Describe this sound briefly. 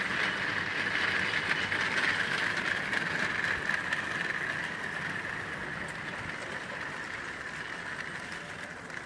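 Castor wheels of rolling partition screens rattling and rumbling over stone paving as the screens are pushed across a plaza.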